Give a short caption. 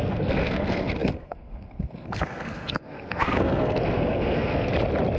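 Whitewater rushing and crashing around a kayak, heard through a boat- or body-mounted action camera, with splashes hitting the microphone.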